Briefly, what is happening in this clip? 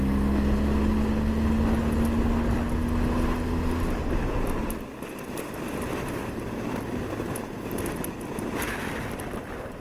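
Benelli motorcycle engine running while riding, with rushing road and wind noise.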